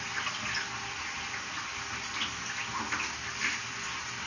Soundscapes > Indoors
Shower Sounds
Sounds of a shower. Recorded on 22nd August 2025 using the Recorder app on a Google Pixel 9a phone. I want to share them with you here.